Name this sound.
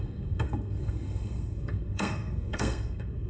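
light switch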